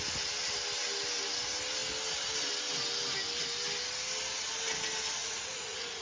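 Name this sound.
angle grinder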